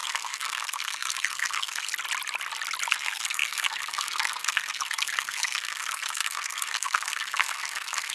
Soundscapes > Nature
Small Low Marble Stream Water
creek, river, stream, Water, waterstream